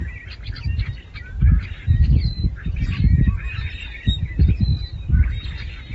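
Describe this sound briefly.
Small birds chirping and twittering in many quick, high notes, faint, with irregular low thumps underneath.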